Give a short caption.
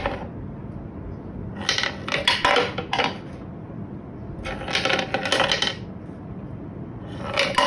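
Coins dropped one at a time into the top of a wooden toy piggy bank, clicking and clattering down its wooden ledges.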